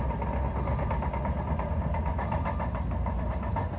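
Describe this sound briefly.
Heavy diesel engine of a Shantui DH17 crawler bulldozer running steadily under load as it works its tracks through waterlogged sand, a deep, continuous drone.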